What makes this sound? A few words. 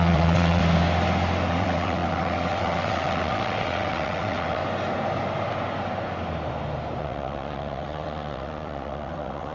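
fire engine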